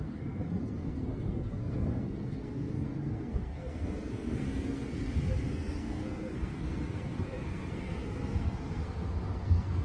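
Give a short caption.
Road traffic on a city street, cars passing in a steady low rumble, with indistinct voices of people nearby.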